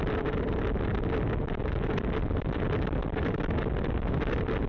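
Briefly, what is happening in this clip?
Loud, steady wind rush over the microphone of a camera on a bicycle speeding downhill.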